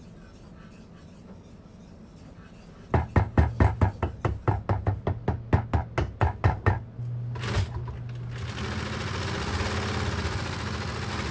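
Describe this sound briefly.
Post-bed leather sewing machine stitching a boot upper over the steady hum of its motor.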